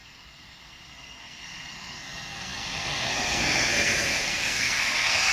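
Electric-hauled passenger train passing close by: its wheels roll along the rails in a rushing noise that grows louder over the first three or four seconds and stays loud as the coaches go past.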